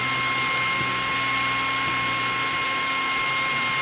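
Cordless drill running at a steady speed as it widens a small hole for an LED, giving a steady motor whine.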